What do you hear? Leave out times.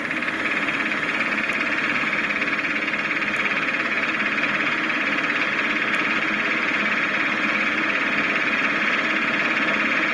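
Super 8 movie projector running.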